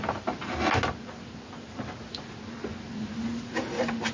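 Handling noise from a PlayStation 5 console being moved about on a wooden desk: scattered plastic knocks and rubbing, the loudest knock about a second in. A faint steady hum runs underneath from about two seconds in.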